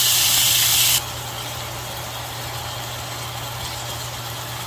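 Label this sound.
frying food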